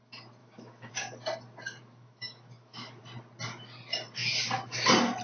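Close-up eating sounds: chewing shells and cheese, with a fork clicking and scraping on a plate, louder near the end.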